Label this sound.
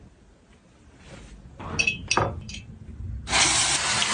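water faucet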